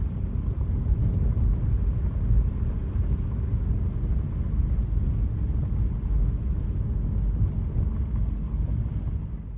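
Steady low rumble of a car driving along a gravel dirt road, tyres and wind noise, with a faint crackle of gravel. It cuts off suddenly at the end.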